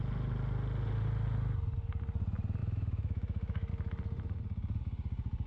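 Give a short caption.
Small Suzuki motorcycle engine running at low speed with a steady low chugging, ridden slowly over a sandy track, with scattered light clicks and rattles.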